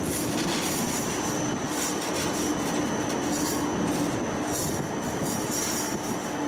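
Electric tram running along its street track, heard from on board: a steady rumble with a constant low hum and a faint high whine, with brief high hisses now and then.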